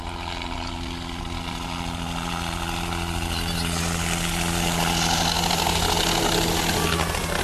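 A light helicopter coming in to land: a steady rotor beat with a low hum under a rushing noise, growing louder as it descends, and on the ground by the end.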